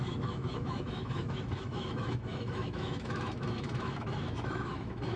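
Casey Jr. Circus Train running along its narrow-gauge track, heard from a passenger car: a steady low rumble of the train and its wheels with some light clatter.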